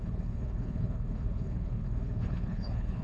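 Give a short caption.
A steady low motor hum with several held tones, unchanging throughout.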